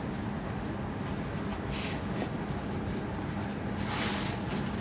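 A steady low background rumble with a constant hum, broken twice by short rustles of sari fabric being swept and spread out, about two seconds and about four seconds in.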